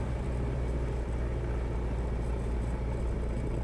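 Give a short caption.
Cessna 175's piston engine and propeller running at low taxi power, heard close up at the cowling.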